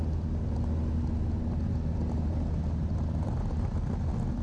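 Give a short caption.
Steady drone of a small high-wing light aircraft's engine and propeller, heard from inside the cabin.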